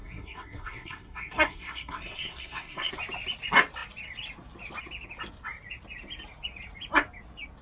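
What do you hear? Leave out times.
Mallard duck family calling: scattered short quacks from the adult ducks and peeping from week-old ducklings, with a few louder single calls.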